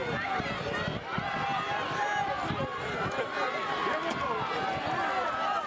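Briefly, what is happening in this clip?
Spectators in the stands shouting and cheering, many voices overlapping without let-up.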